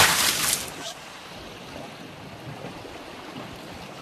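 Seawater surging and splashing among shoreline rocks, loud in the first second, then settling into a steady wash.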